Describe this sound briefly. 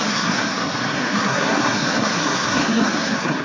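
RC drift car's electric motor and drivetrain heard up close from a camera mounted on the car: a high whine that rises and falls with speed, over steady gear and tyre noise.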